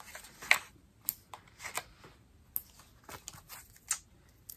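Light, scattered clicks and rustles of small cardstock pieces being handled and set down on a craft mat, a few sharp ticks a second or so apart.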